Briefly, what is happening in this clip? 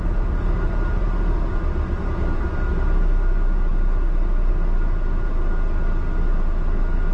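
Interior noise of a moving double-decker bus heard from its upper deck: a steady low rumble of engine and road noise with a thin, steady high whine running through it.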